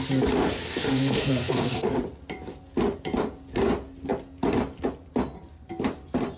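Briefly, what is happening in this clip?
Food sizzling in a hot pan while a spoon stirs and scrapes, with scattered clicks of metal on metal.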